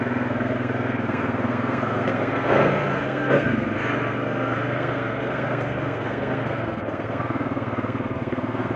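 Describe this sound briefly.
ATV engine running as the quad is ridden slowly along a trail.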